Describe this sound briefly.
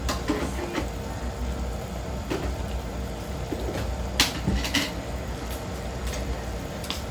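Chicken feet and liver adobo simmering in a wok: scattered small pops and clicks of bubbling sauce.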